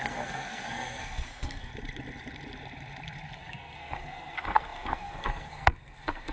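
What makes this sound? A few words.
scuba bubbles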